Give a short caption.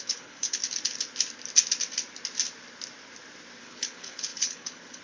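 QiYi X-Man Tornado V1 3x3 speedcube being turned fast: quick runs of plastic clicking and clacking with brief pauses, ending in a heavier thump as the solve finishes.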